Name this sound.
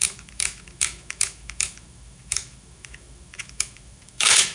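film camera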